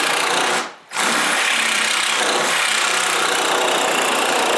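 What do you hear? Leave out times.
Cordless reciprocating saw cutting through a wooden board, in two runs.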